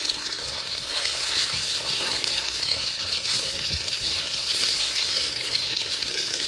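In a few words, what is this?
deep frying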